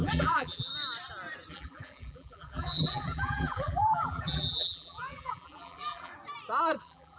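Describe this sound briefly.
Voices calling and shouting on and around the pitch during a youth five-a-side football match, with children's voices among them.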